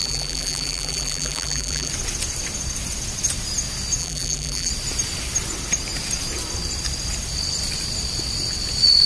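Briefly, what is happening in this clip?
Night insects trilling.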